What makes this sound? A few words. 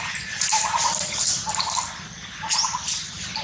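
bird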